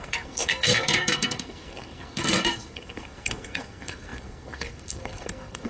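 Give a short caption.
Close-miked eating: a metal fork and spoon clinking and scraping on a plate, with chewing of noodles. Mostly scattered short clicks.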